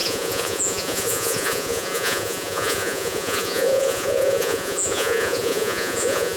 Soundscapes > Nature
Horse Grazing and Snorting
Horse grazing on grass in a small field. The horse can be heard 'snorting' in the second half of the recording. Birds can be heard, including a common woodpigeon flying past as well as calling. Warm sunny day in the high 20s Celsius with some light wind blowing through adjacent trees and bushes. Recorded with a Zoom F6 and Clippy mic in a parabolic reflector.
grazing, horse, horse-grazing, snorting, ZoomF6